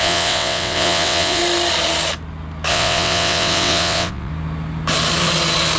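Taranzy mini cordless chainsaw's electric motor running in three short bursts, each one to two seconds long, with a steady whine as the chain cuts into a pumpkin.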